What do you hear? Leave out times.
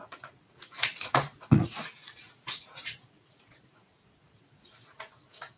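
Irregular clicking and rustling in clusters.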